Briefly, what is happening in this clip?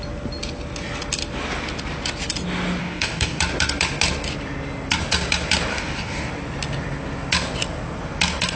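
Sharp metal-on-metal clicks in several quick runs as a long screwdriver works against the Shimano freewheel on an e-bike rear hub motor, during removal of the freewheel.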